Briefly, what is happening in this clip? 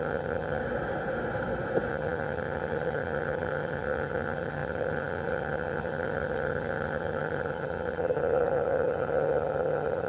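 Steady droning hum of underwater ambience picked up by a submerged camera.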